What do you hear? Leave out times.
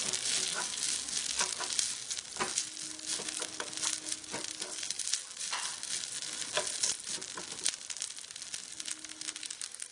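Minced pork and garlic sizzling in a miniature metal wok, a steady hiss broken by frequent small clicks and scrapes of utensils against the pan.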